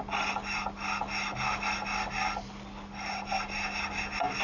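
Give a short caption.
Steel straightedge thinly coated with marking paint rubbed back and forth along the hardened guideway of a 1A616K lathe bed: a metal-on-metal scraping rub in quick, even strokes.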